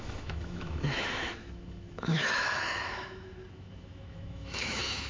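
A person's breathy sighs: three long exhalations, the loudest about two seconds in.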